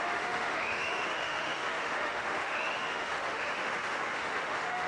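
Studio audience applauding steadily, with a few whistles rising above the clapping.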